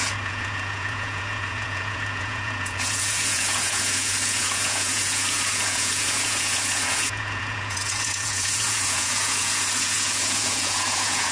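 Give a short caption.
Stationary belt sander running with a steady motor hum while a flat iron bar is pressed against its coarse abrasive belt to grind off mill scale. The grinding is a loud hiss in three long passes, with two short breaks where the bar is lifted off.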